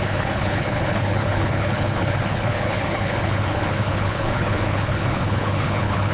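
Chicken wings boiling hard in a wok of reducing Coke sauce: a steady bubbling, sizzling hiss over a steady low hum.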